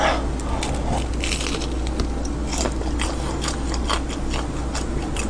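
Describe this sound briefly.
A person chewing a mouthful of food, faint, with scattered light clicks.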